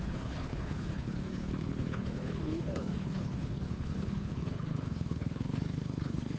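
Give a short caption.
Motorcycle riding slowly in traffic: its engine running steadily under a low rumble of wind on the microphone.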